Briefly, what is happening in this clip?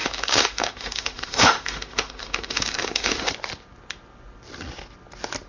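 Foil wrapper of a 2011 Panini Certified football card pack being torn open and crinkled by hand.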